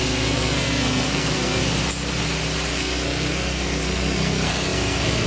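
Remote-control double-pan concrete power trowel running steadily: its small 6.5 hp engine hums at constant speed while the spinning trowel pans scrape over the fresh concrete.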